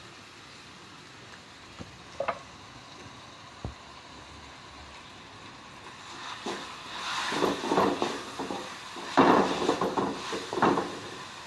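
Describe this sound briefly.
Spice paste sizzling in oil in a wok over a gas flame, with a few sharp clicks.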